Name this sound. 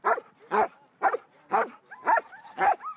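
dog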